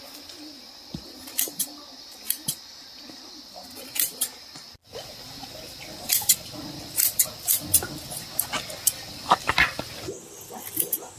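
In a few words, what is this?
snipping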